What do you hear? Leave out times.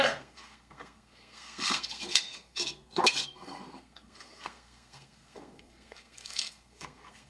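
Pencil scratching along a straightedge on a wooden board.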